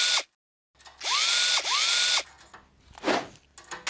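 Cordless drill-driver driving M12 set screws to fix a tube clamp onto a steel clamp: the motor whines up in pitch and holds in three short runs, the last two back to back.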